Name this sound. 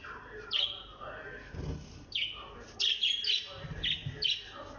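parrot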